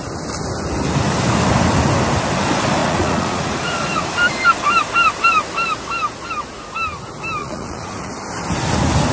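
Ocean surf: waves breaking and washing, swelling up twice. In the middle a bird gives a rapid series of about a dozen short, downward-hooked calls, louder than the surf.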